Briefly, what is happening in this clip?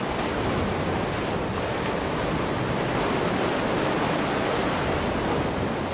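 Sea surf breaking and washing in along a rocky shore, a steady rushing wash with gentle swells in loudness.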